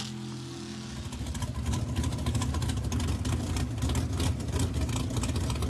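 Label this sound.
race engine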